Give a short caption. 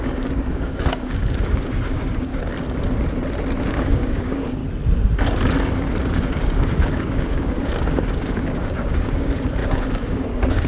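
Wind rush and tyre roar on a mountain bike descending a bike-park trail at speed.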